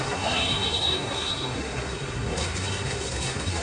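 Water poured from a glass bowl into a stainless steel pot, with a faint high ring in the first second and a half. About two and a half seconds in it gives way to water boiling in the pot over a gas burner.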